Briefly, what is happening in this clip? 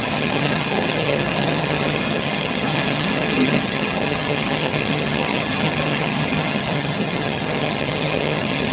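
A moving train heard from on board: the steady running noise of wheels on rails, with a few sharp clicks along the way.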